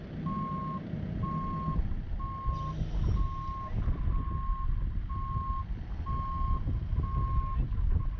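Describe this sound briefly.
Case rough-terrain forklift manoeuvring.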